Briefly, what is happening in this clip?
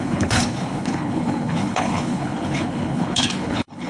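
Steel slotted spoon clinking and scraping against a steel plate as it stirs and scoops a dry puffed-rice mixture: quiet, irregular clinks over a steady low hum.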